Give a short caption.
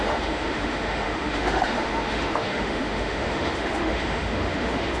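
Water running in a stream, a steady trickling wash with a few faint knocks.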